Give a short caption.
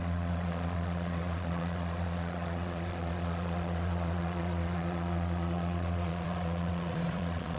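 Kubota DC70 combine harvester running steadily at working speed: a constant low engine drone under a broad rush of machinery noise.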